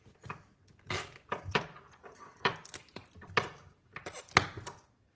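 Small plastic slime container with a metal ring being handled on a stone countertop: a string of irregular sharp clicks and clacks, the loudest about four and a half seconds in.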